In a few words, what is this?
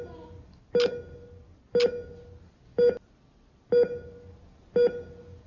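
clock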